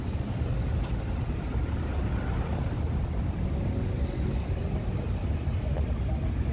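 City street traffic: a steady low rumble of vehicles passing on the road.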